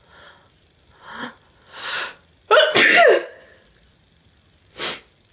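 A person sneezing: three short breaths, each louder than the last, build up to one loud, voiced sneeze about halfway through, followed by a short breath near the end.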